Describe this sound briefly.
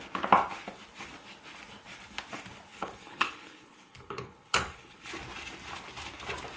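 Irregular clicks and knocks of hard plastic shower-unit parts being handled and pushed into place.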